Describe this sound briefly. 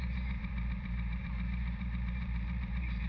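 Off-road buggy's engine idling steadily, with no revving.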